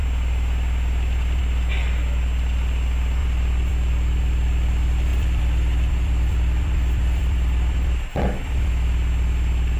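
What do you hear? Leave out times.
Ground Zero Radioactive GZRW 30SPL 12-inch subwoofer playing loud, deep, steady bass, its cone pumping far in and out.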